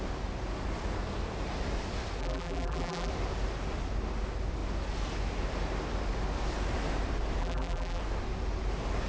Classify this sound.
Sound effects > Other